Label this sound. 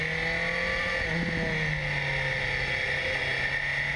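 motorcycle engine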